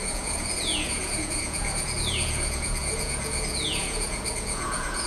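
A bird repeating a short call that falls in pitch, about once every one and a half seconds, over the steady high-pitched drone of insects.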